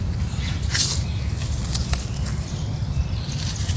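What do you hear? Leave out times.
Small plastic toy shovels scraping and tapping in sand, scattered short scrapes and clicks over a steady low wind rumble, with a few brief high squeaks.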